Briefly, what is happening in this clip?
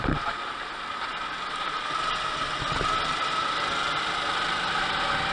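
Go-kart engine running, heard on board, its pitch rising and falling gently as the kart drives through corners. Several loud thumps cut through it.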